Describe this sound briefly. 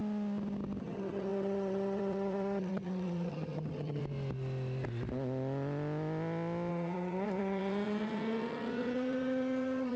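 Sport motorcycle engine running while under way.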